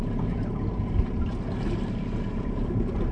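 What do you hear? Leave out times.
Steady low rumble of a fishing boat's motor idling, with wind buffeting the microphone.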